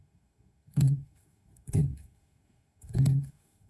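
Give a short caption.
Scissors cutting through two layers of sequined fabric.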